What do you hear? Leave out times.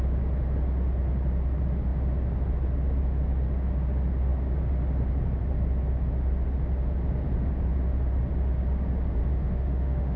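Steady low rumble of a heavy truck.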